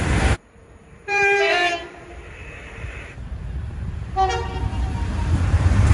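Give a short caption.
A montage of short clips of electric trains passing at speed, sounding short two-tone horn blasts over the loud rush of their passing, with abrupt cuts between clips. One of the trains is an Avanti West Coast Pendolino.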